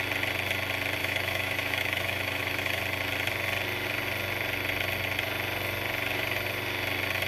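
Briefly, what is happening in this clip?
Small engine of a mixer running steadily at a constant speed, with an even mechanical drone.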